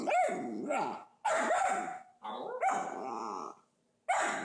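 Brindle puppy "talking": about four drawn-out, wavering howl-like vocalizations in a row, each around a second long.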